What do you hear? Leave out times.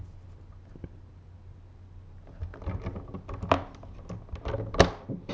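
Cardstock and craft tools handled on a desk.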